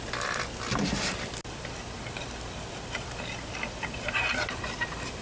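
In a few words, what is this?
water pump plate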